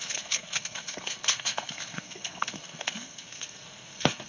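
Clear plastic turkey-size oven bag crinkling and crackling as it is handled, in irregular sharp crackles, with one louder crackle near the end.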